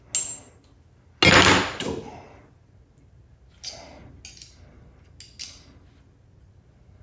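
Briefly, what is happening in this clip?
Small rifle parts, a 10/22 barrel and the kit's aluminium V-block, being handled and fitted by hand: scattered light clicks, taps and scrapes.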